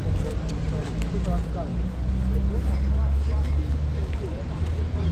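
Low, steady engine rumble from a running vehicle, with faint voices in the background.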